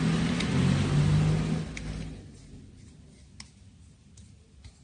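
A low drone with a few steady low tones fades away about two and a half seconds in. After it, a few faint clicks and taps as the antenna is screwed back onto a Baofeng GT-3TP handheld radio.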